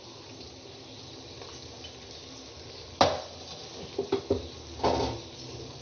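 Aluminium pressure cooker lid being taken off the pot: a sharp metal clank about three seconds in, followed by a few lighter knocks and a short scrape of metal on metal.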